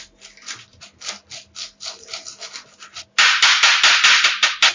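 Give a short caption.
Hand wire brush scrubbing rust and caked dirt off a small rusty metal part: a rapid scratching of many short strokes, with three louder stretches of fast, continuous scrubbing.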